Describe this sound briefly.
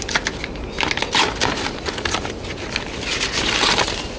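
A paper envelope being opened by hand: scattered crinkles and small rips of paper.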